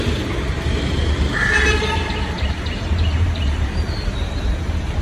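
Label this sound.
car engine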